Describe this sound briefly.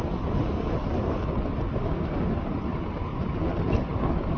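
Steady wind rushing over the microphone of a camera riding along on a road bicycle, mixed with the hiss of bicycle tyres rolling on asphalt.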